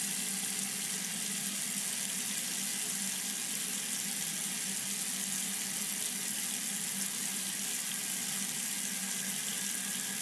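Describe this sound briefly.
Restroom sink faucet turned on, water running hard from the spout into a porcelain basin and down the drain.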